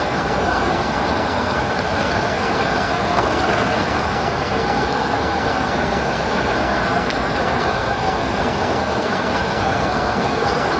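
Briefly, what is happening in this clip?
Thiba River water rushing steadily over rocks and a shallow rapid.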